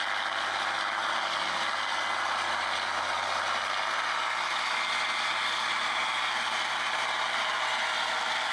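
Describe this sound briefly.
Blue Ford farm tractor's diesel engine running hard under load while it pulls a weight-transfer sled, a loud, steady drone.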